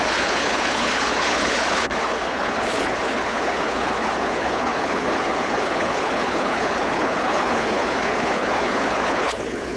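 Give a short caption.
Steady rushing of a flooded creek's fast-moving water.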